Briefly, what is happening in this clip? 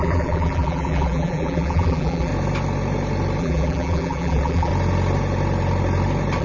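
JCB 3DX backhoe loader's four-cylinder diesel engine running steadily while the backhoe digs.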